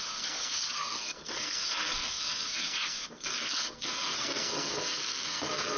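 Water spraying from a pistol-grip garden hose nozzle onto a gutted flounder, rinsing out the gut cavity: a steady hiss of spray that cuts out briefly a few times as the trigger is let go.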